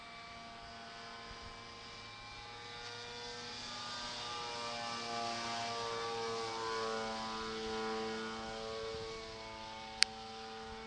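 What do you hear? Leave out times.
Electric motor and propeller of a homemade RC model plane whining overhead, several tones sliding up and down in pitch as it flies about.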